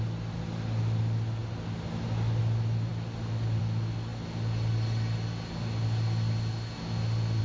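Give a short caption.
Cessna 310Q's twin six-cylinder piston engines and propellers droning steadily, heard inside the cockpit.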